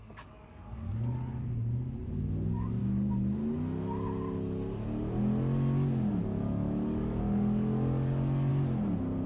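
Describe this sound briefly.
5.7 L Hemi V8 of a 2017 Ram 1500 breathing through an MBRP high-flow oval muffler, heard from inside the cab.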